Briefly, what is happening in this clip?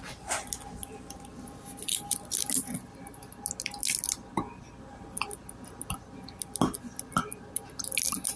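Scattered rustles, clicks and knocks of kitchen items being handled on a countertop.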